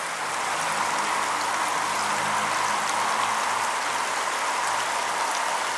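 Shallow river running over stones and rocks, a steady rush of water.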